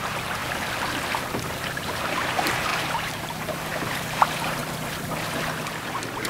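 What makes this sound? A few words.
hull wash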